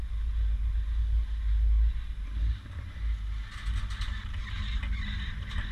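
Gradio triple chairlift's chair passing a line tower: the grip clicks and rattles over the tower's sheave rollers for about two seconds, starting about three and a half seconds in. Before that, a low rumble drops away about one and a half seconds in.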